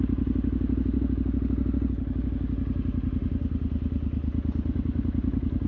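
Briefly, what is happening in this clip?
Triumph Scrambler 900's parallel-twin engine running steadily at low speed, with light clatter and crackle from the tyres rolling over gravel.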